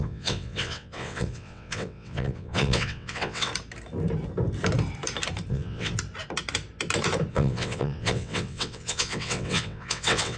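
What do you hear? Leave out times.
Hand wrench working the nut on a pipe-coupling puller, a long series of metal clicks as the nut is turned and the ball joint is drawn out of the steering knuckle.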